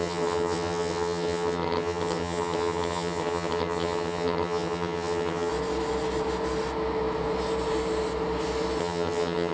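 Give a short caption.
Airbrush spraying paint with a steady hiss over the constant hum of a motor in a hobby spray booth.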